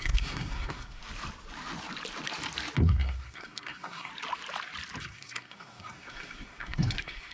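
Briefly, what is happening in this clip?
Wooden canoe paddle strokes in calm lake water.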